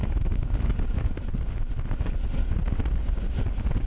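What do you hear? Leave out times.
Steady wind rush on the microphone of a camera riding on a moving motorcycle, a dense low rumble, with the motorcycle's engine and road noise beneath it.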